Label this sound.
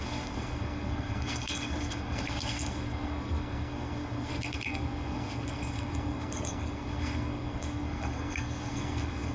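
bell ball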